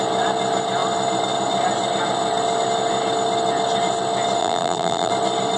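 Visco Jet agitator running steadily, its shaft stirring viscous orange juice concentrate into a vortex: an even machine whir with a few constant hum tones and no change in speed.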